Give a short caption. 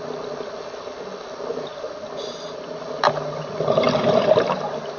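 Scuba diver breathing through a regulator underwater: a thin hiss of each inhalation.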